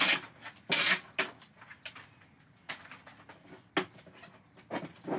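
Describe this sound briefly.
Irregular knocks, clatter and scuffs of hands-on shop work: a plastic bucket and its lid being handled and set down, with steps and glove rustle between.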